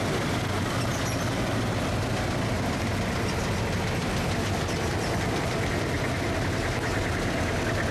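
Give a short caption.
Vintage farm tractor engine running steadily.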